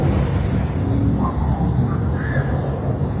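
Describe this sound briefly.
Steady low rumble of outdoor background noise with no distinct event standing out.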